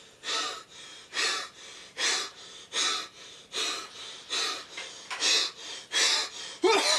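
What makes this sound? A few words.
breathing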